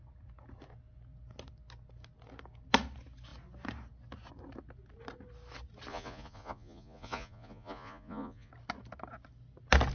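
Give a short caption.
Scissors snipping the plastic ties that hold a doll to its cardboard box backing, with rustling and crinkling of the packaging.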